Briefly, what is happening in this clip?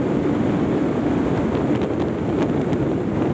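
Steady, loud wind rush over the microphone of a motorcycle cruising at highway speed, about 110 km/h, with the bike's running noise blended into it.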